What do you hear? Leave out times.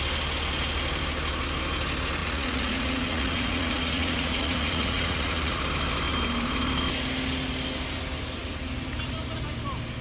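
A heavy engine running steadily, like construction machinery.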